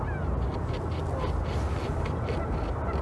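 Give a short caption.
Beaver gnawing on a branch, its chisel-like incisors rasping and clicking against the wood in short, irregular strokes over steady background noise.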